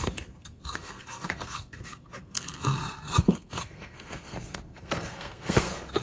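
A white paperboard gift box being opened and handled: card sliding and rubbing against card, with a series of light taps and scrapes.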